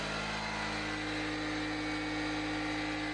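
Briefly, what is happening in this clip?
Air compressor running steadily while air hisses through the hose chuck into a drag slick being inflated and seated on its wheel.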